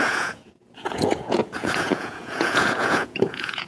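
Hands handling the packaging of compact fluorescent bulbs: bursts of crinkling and scraping with a few sharp clicks, broken by a brief pause near the start.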